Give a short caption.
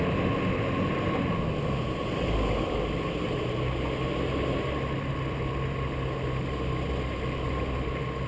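Nissan Patrol 4x4 engine running at low revs.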